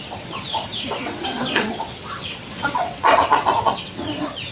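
Chickens clucking, with many short, high, falling calls, and a louder burst of sound about three seconds in.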